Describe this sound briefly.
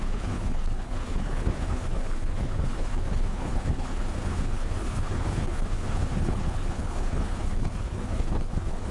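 BMW E90 330i's straight-six engine under load inside the cabin at high speed.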